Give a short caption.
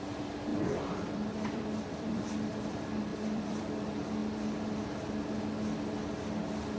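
Steady hum of running industrial machinery.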